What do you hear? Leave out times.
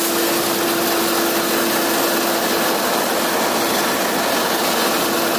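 Groundnut cleaning machine and tractor running steadily, a constant machine hum over a dense rushing hiss.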